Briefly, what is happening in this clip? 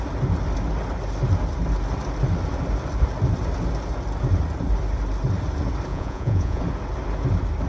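Heavy thunderstorm rain pounding on a car's roof and windshield in strong gusty wind, heard from inside the cabin.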